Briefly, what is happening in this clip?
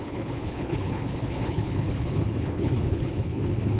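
Ferrari 488 Spider's twin-turbo V8 running at low revs in first gear while the car is driven slowly, heard from inside the cabin.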